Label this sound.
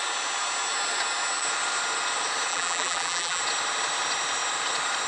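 heat gun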